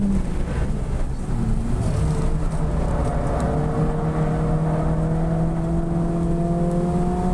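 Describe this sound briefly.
Renault Clio 3 RS's 2.0-litre four-cylinder engine heard from inside the cabin at speed.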